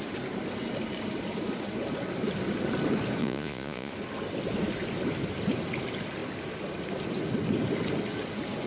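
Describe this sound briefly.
Steady splashing and trickling of a small fountain running into an indoor pool.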